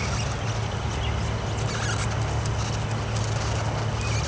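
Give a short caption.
Outdoor ambience.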